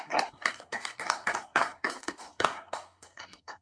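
Applause from several people clapping at once over a video call, a dense, uneven patter of claps from many unmuted microphones.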